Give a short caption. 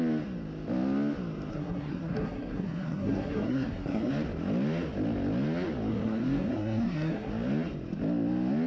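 Dirt bike engine revving up and falling back over and over as it is ridden.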